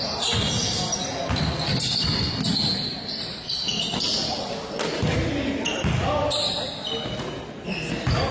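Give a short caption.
Basketball bouncing and dribbling on a gym floor during play, a run of dull thumps that echo in a large hall, with indistinct voices from players and spectators.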